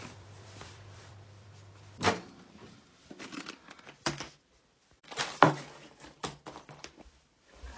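A low steady hum, then a string of sharp clicks and knocks from a microwave oven being used: its door handled and a plastic-wrapped food pack put inside. The loudest knock comes about five and a half seconds in.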